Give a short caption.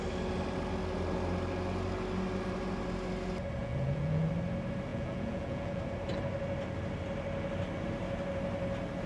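Motorway traffic and heavy diesel truck engines running, with a steady hum throughout and a few short engine revs. The sound changes abruptly several times.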